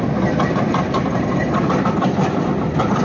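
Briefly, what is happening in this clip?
Truck-mounted borewell drilling rig running while drilling. Its engine drones steadily under frequent irregular metallic clanks and rattles.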